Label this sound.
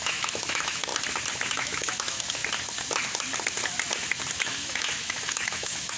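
applause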